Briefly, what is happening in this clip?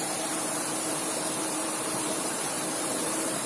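Spinning reel's line-out clicker buzzing steadily as line is pulled off the spool: a fish has taken the bait on the rod left in its holder.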